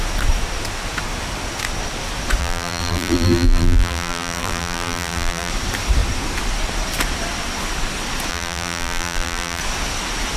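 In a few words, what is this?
footsteps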